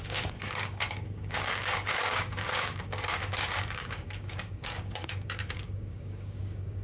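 Small dice clicking and rattling against each other and a plastic case, a quick run of clicks that thins out to a few single ticks after about five seconds.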